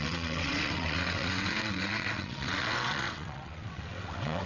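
Engines of off-road tough trucks racing over a dirt obstacle course, revving and running with pitch rising and falling, and a louder surge about three seconds in.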